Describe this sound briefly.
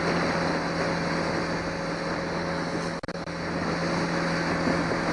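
Johnson 90 hp V4 outboard motor running steadily at cruising speed, with wind buffeting the microphone.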